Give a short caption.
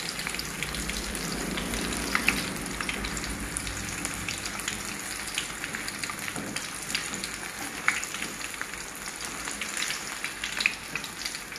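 Battered banana fritters deep-frying in hot oil in a wok: a steady sizzle with frequent small crackling pops.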